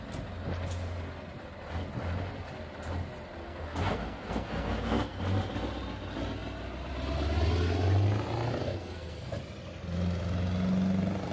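Scania R500's V8 diesel on an open (straight-pipe) exhaust, pulling away in low gears. The revs rise twice, loudest about halfway through and again a little later, then the sound fades as the truck moves off.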